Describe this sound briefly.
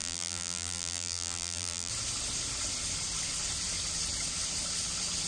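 A chorus of cicadas, a steady high-pitched hiss that never lets up.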